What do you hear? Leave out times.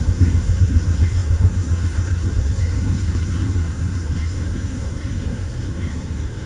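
Amtrak GE P42DC diesel locomotives passing at close range: a deep, pulsing engine drone that slowly fades.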